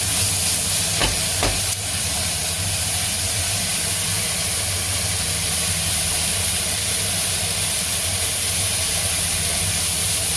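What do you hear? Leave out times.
Sliced onions and bell peppers sizzling steadily in a hot frying pan as a silicone spatula stirs and turns them. A few sharp knocks stand out.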